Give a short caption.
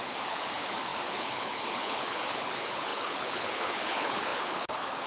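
Heavy ocean surf: a steady roar of breaking waves and churning whitewater.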